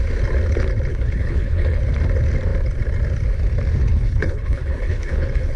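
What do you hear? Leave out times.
Steady rumble of wind buffeting the camera microphone and tyres running over ground on a mountain bike ride, with a few light rattles now and then.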